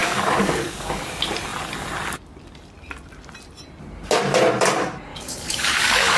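A ladle stirring a large steel pot of stewed mutton chunks and potatoes. After a quieter stretch and a few sharp metal clinks, water pours from a bowl into a wok and splashes steadily from about five and a half seconds in.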